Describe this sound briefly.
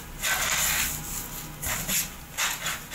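Kittens' paws and claws scratching and pattering on flattened cardboard as they play, a run of faint, irregular scratches and taps over a low steady hum.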